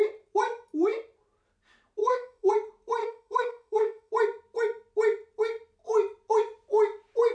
Sound effects > Human sounds and actions
Alien - Cheer 8 Oink
Alien / Weird / Other worldly or fake-culture like applauses. I should have stuck to one kind of either bops or chicks or "ayayayay" rather than making multiple different kinds, the result would have been more convincing. Also only 13 different takes is a little cheesy. I find those applause type things need around 20-30. A series of me recording multiple takes in a medium sized bedroom to fake a crowd. Clapping/talking and more original applause types, at different positions in the room. Recorded with a Rode NT5 XY pair (next to the wall) and a Tascam FR-AV2. Kind of cringe by itself and unprocessed. But with multiple takes mixed it can fake a crowd. You will find most of the takes in the pack.
Alien, alternate, applause, experimental, FR-AV2, individual, indoor, NT5, original, person, Rode, single, solo-crowd, Tascam, weird, XY